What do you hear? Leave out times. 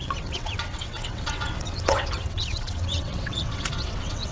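Ducklings paddling and jostling in a shallow metal basin of water, with small splashes, drips and faint chirps throughout.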